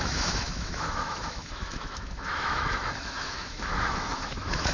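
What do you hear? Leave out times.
Mountain bike riding down a dirt singletrack covered in dry leaves: steady tyre noise over dirt and leaves with wind rumble on the microphone, and a few sharp clacks from the bike over bumps.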